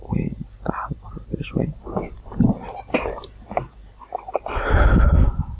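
A man's voice muttering and whispering to himself, the words not made out, in short broken bursts. About four and a half seconds in, a louder rush of breath-like noise with a low rumble hits the microphone.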